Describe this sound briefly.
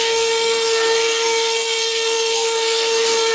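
Brush cutter running steadily at high speed while cutting overgrown grass: a constant high whine with overtones, holding an even pitch and level throughout.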